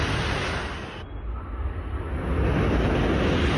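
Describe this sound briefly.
JR East E5 series Shinkansen trains passing at high speed: a loud, steady rush of air and wheel-on-rail noise.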